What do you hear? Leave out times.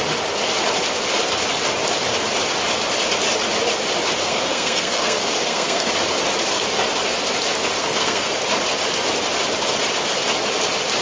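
Steady rain falling on tiled roofs and dripping from the eaves.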